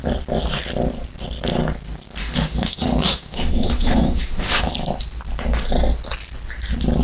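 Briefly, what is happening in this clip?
Two kittens licking and chewing raw pork pieces stuck to a glass pane, with wet smacking and clicking, and low growling over the food.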